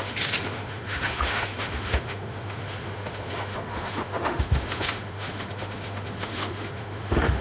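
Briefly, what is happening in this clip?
Handling noise from a Blu-ray box set being put back together with gloved hands: a string of irregular clicks, taps and paper rustles from the plastic disc tray, paper inserts and cardboard case.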